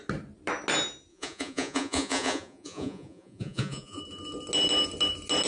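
A metal spoon scraping and clicking against the inside of an electric spice grinder's cup as ground frankincense is knocked out into a mesh sieve. Near the end the metal sieve is tapped rapidly and evenly against a ceramic bowl, about six taps a second, with a light metallic ring, to sift the powder.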